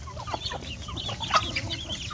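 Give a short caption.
A flock of chickens clucking as they feed, with many short ticks and brief calls throughout.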